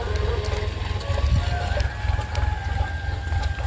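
A tractor with a tiller running in the distance: a low steady rumble with a faint, even whine above it.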